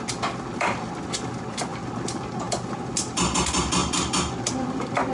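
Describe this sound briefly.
Garlic being pounded with a pestle in a stone mortar.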